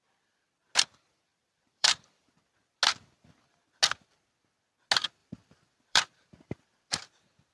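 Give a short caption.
A garden hoe chopping into soft soil as a bed is tilled.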